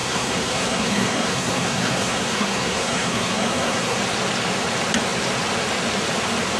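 Steady hiss of running stream water, with one sharp click about five seconds in.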